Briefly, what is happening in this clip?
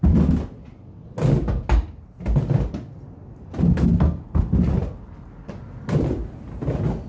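Quad roller skates with Spitfire urethane wheels on a concrete floor.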